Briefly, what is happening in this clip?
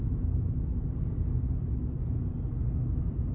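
Steady road and engine rumble heard from inside a car's cabin while cruising at highway speed.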